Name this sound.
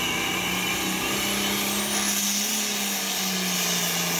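tractor engine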